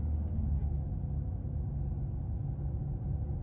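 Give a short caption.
Scania Irizar Intercentury 10.32 bus driving along, heard from inside the passenger cabin: a steady low engine and road rumble.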